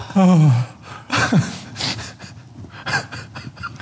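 Men laughing: a breathy laugh falling in pitch about half a second in, gasping breaths, then softer, quieter laughter.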